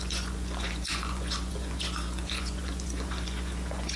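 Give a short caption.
Close-up eating sounds.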